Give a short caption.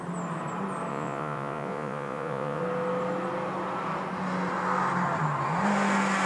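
Renault Clio hillclimb car's engine at full throttle, revving hard. The pitch climbs and drops again and again with gear changes and lifts for corners, and the sound changes abruptly a few times where the footage cuts.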